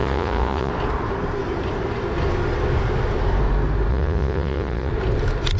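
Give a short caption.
Wind buffeting the microphone and road noise while riding an e-bike, a steady hum running underneath.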